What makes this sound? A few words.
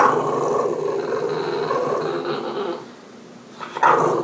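dog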